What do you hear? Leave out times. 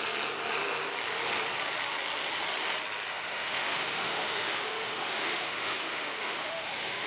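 Many demolition derby cars' engines running hard together as a loud, steady din, with wheels spinning in the dirt.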